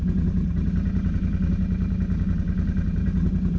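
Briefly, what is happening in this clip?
ATV engine running steadily at an even speed, heard close up from the rider's seat, with no revving.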